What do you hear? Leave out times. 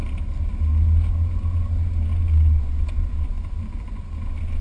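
4x4 driving over sand dunes, heard as a low rumble of wind buffeting a bonnet-mounted camera's microphone over the vehicle's running noise, swelling and easing in waves.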